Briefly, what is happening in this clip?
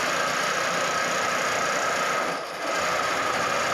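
Computerised single-needle quilting machine running, its needle head stitching a quilt.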